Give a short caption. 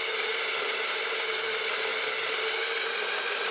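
Small electric motor and gearbox of a 1:12-scale RC Porsche Cayenne whining at high speed, fed from a variable power supply turned up past its normal voltage, with its tyres spinning against concrete in a burnout. The pitch and loudness change abruptly a few times.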